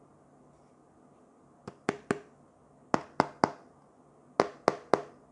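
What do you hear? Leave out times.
Fingers tapping on a cardboard product box.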